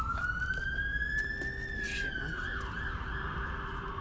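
Emergency vehicle siren wailing, its pitch rising slowly through the first two seconds and then falling away, over a low rumble.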